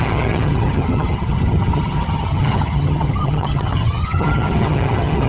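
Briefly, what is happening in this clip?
Steady outdoor street noise.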